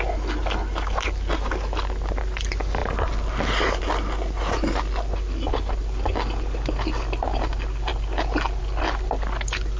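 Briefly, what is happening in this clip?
Close-miked chewing, biting and crunching of food in a mukbang, with many short sharp mouth clicks scattered throughout, over a steady low hum.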